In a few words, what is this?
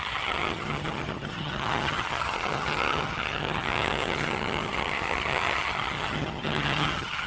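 skis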